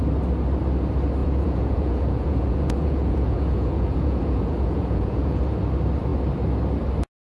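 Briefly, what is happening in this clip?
Jet airliner cabin noise in flight.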